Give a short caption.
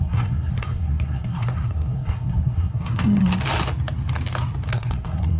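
A snack chip bag being handled, crinkling in scattered sharp crackles.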